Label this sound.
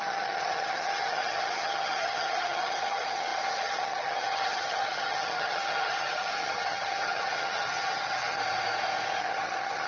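band saw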